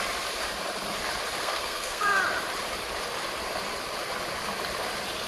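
Steady hiss of water running from a pipe into a pool. About two and a half seconds in, one short call falls in pitch.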